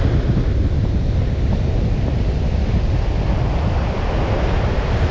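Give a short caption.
Ocean surf washing on a beach, swelling and easing, with wind rumbling on the microphone.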